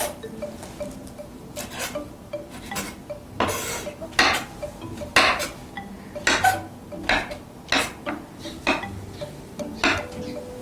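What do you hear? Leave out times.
Kitchen knife chopping on a wooden cutting board, cutting wild chives, shiitake mushrooms and tofu.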